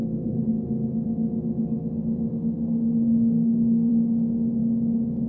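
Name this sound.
gong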